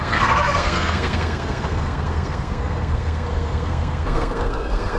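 NIU XQi3 electric motorcycle climbing a dirt hill under power: a whine from its geared motor over a steady rush of tyre noise. It gets louder about four seconds in.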